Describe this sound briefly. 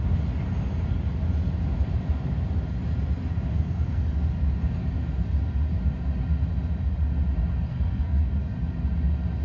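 Freight train cars rolling past at steady speed: a continuous low rumble of steel wheels on the rails.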